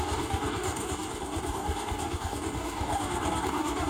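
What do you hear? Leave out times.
Motorcycle engine idling steadily, an even low pulsing that does not rise or fall.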